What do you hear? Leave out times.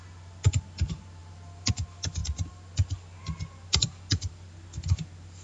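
Typing on a computer keyboard.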